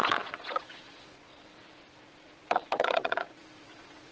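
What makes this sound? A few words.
kayak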